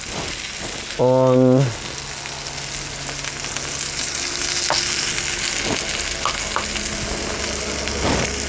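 Porterhouse steak sizzling in a cast-iron skillet heated to over 330 °C, a steady hiss of searing fat with a few sharp pops and spits in the second half.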